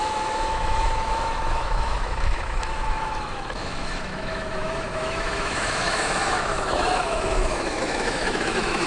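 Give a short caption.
72-volt Sur-Ron electric dirt bike riding under throttle.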